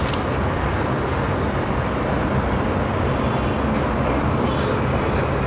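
Steady, even background rumble with a low hum underneath, running without a break.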